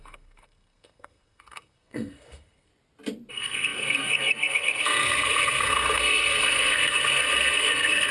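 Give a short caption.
Handling knocks and clicks.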